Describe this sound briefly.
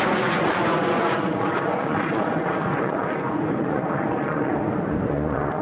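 Lance missile launch.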